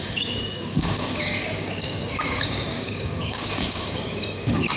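Badminton rally: sharp racket strikes on the shuttlecock and players' shoes squeaking and stamping on the court, echoing in a large hall.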